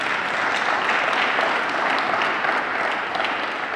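An audience applauding with steady, dense clapping.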